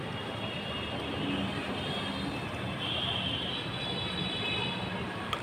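Steady outdoor town ambience: a continuous wash of noise over a low hum, with faint high thin tones that grow brighter about two and a half seconds in, and a single sharp click near the end.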